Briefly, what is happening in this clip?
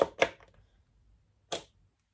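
Hard plastic parts of a white perforated flat-pack storage rack being handled and fitted together.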